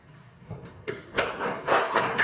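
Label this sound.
scribe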